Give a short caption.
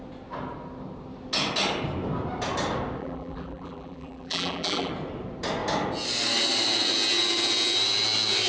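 A string of sharp metal knocks and clanks.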